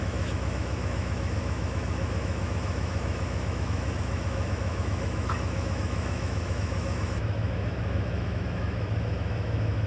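1984 Corvette's Crossfire Injection 350 small-block V8 idling steadily at about 900 RPM, a fast idle while the engine is still warming up from a cold start, heard from inside the cabin. About seven seconds in, the upper hiss drops away and the low hum strengthens.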